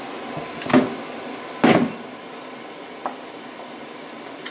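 Cooking utensils knocking against cookware: two loud knocks about a second apart, then a lighter tick, over a steady low hiss.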